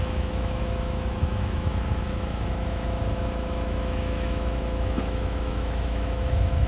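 Aerosol can of Dupli-Color vinyl and fabric spray paint spraying in a steady hiss onto a fabric umbrella canopy, with a faint steady tone under the hiss.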